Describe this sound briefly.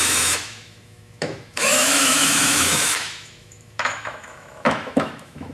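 A cordless drill with a quarter-inch nut driver bit backs old screws out of a gas forge door.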